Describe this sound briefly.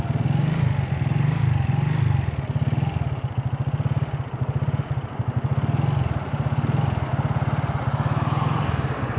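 A vehicle engine close by, idling steadily with an even low pulse.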